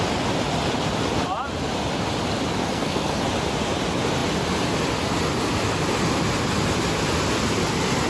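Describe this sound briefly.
Steady rushing of a brook waterfall cascading over rock ledges.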